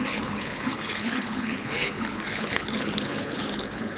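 Thin plastic bag crinkling and rustling as cooked rice is tipped out of it onto a plate, over a steady background hum.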